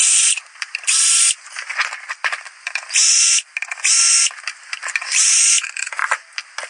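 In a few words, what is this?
power screwdriver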